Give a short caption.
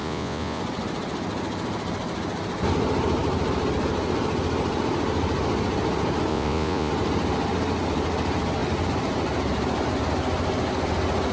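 Computerized multi-head embroidery machines running, their needles stitching rapidly in a steady mechanical clatter.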